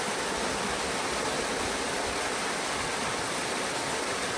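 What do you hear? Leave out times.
Pond water rushing steadily through a breach torn in a beaver dam, a continuous foaming cascade of draining water.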